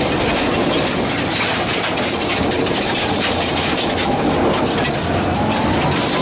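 Subaru Impreza GC8's flat-four engine running hard at speed on gravel, heard from inside the cabin, over a steady rush of tyre noise and stones rattling against the car's underside. The engine note rises near the end.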